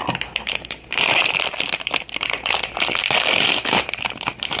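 Foil blind-box bag crinkling and rustling as it is handled and opened, with dense crackling starting about a second in.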